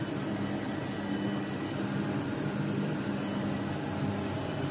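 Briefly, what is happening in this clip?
Compressed-air paint spray gun hissing steadily over the hum of the paint booth's ventilation.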